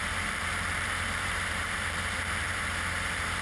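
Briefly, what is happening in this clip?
Light aircraft's propeller engine running steadily in flight, with a constant drone and the hiss of air rushing past.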